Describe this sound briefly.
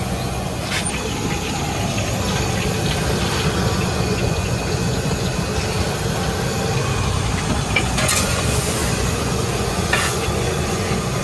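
Steady low rumble and hiss of road traffic.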